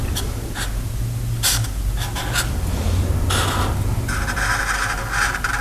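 A few light laptop key clicks, then a felt-tip marker drawing lines on paper, scratching and squeaking for about two seconds near the end.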